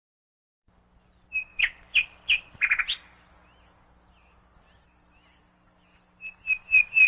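Bird chirping: a short run of quick high chirps about two seconds in, then a longer run of rapid repeated chirps near the end.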